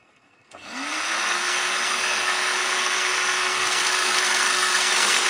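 Vacuum cleaner switched on about half a second in: its motor spins up, the tone rising over half a second, then runs steadily with a loud rush of air.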